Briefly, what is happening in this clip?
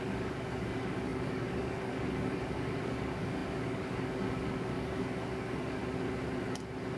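Hardinge HC chucking lathe running under power: a steady motor and spindle-drive hum, with a few scattered clicks.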